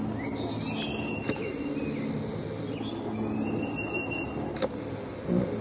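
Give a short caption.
Songbirds calling with short whistled notes over a steady high-pitched insect trill.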